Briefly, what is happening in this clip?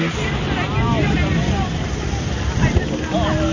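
Vintage snowmobiles' two-stroke engines accelerating down a drag strip, their pitch climbing as they rev.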